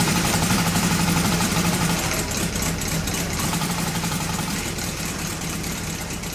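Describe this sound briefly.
Hand-built quarter-scale V8 model aircraft engine running steadily with its propeller spinning, holding an even pitch.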